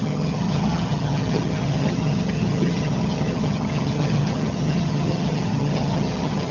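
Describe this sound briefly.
Engine of a motorised outrigger fishing boat running at a steady, unchanging drone.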